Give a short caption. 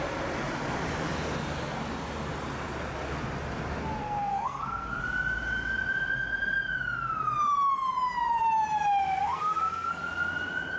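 Street traffic.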